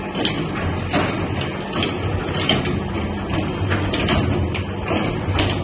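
Electric daleem (haleem) mixing machine running, its motor giving a steady low hum under a regular knock that repeats a little more than once a second as the paddle turns through the pot.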